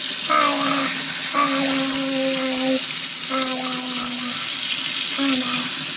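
Water from a kitchen faucet running steadily into a stainless-steel sink, splashing around a Lego model. Over it a voice makes long held sounds, four times, the longest lasting over a second.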